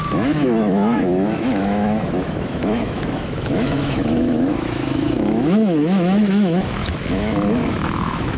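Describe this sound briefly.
Dirt bike engine heard from the rider's helmet camera, its pitch rising and falling again and again as the throttle opens and closes and gears change, over a constant noisy rush.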